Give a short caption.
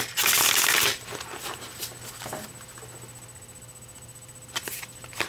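A deck of large cards being shuffled by hand.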